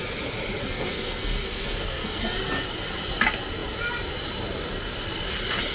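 Rain falling steadily: an even hiss of noise with a few faint ticks.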